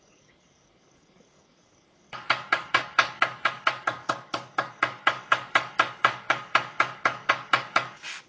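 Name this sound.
sandpaper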